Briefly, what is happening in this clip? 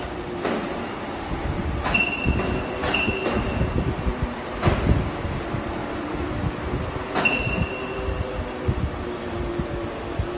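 Wire-rolling workshop machinery running, a steady high whine over a low hum. Sharp metal clanks, several of them ringing briefly, break in at irregular intervals.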